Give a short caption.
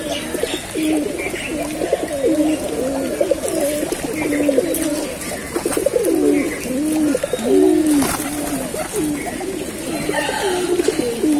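A flock of domestic pigeons cooing continuously, many low coos overlapping one another, with a few faint sharp clicks.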